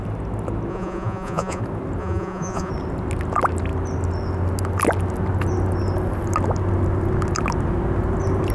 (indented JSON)
{
  "title": "Sartrouville, France - Seine river",
  "date": "2016-09-23 20:00:00",
  "description": "Sound of the Seine river flowing, on a quiet autumn evening.",
  "latitude": "48.95",
  "longitude": "2.17",
  "altitude": "19",
  "timezone": "Europe/Paris"
}